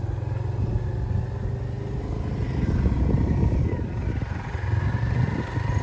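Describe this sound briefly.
Motorcycle running steadily along a road, heard from the seat, with wind rushing over the microphone.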